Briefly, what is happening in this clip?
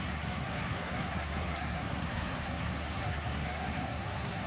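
Passenger coaches of an express train rolling past close by: a steady rumble of steel wheels on the rails.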